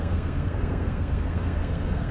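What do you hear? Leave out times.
Steady low rumble of a Los Angeles Metro D Line subway train running.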